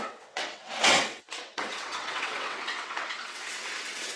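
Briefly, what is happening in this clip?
A few clunks and knocks.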